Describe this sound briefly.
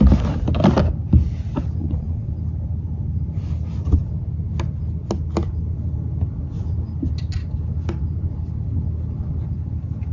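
A kitten pawing and scratching at a cardboard tissue box.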